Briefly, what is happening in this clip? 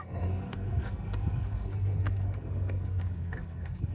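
Ford Cargo truck's diesel engine running as the truck pulls away.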